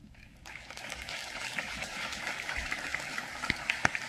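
Audience applauding in an auditorium. The applause breaks out about half a second in, after a moment of near quiet, and a few single claps stand out sharply near the end.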